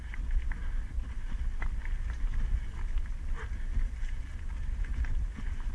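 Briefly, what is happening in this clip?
Mountain bike riding over a stony dirt track: a steady low rumble of wind on the camera's microphone, with tyres crunching over gravel and scattered clicks and rattles from the bike.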